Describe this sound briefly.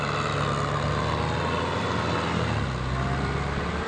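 Kubota M6040SU tractor's diesel engine running steadily under load as it works wet paddy mud. Its pitch and level jump abruptly several times.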